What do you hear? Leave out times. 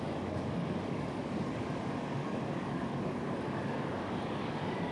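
Steady city street noise: an even rumble of passing traffic with no single event standing out.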